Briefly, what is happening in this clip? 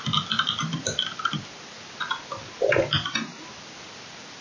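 Typing on a computer keyboard.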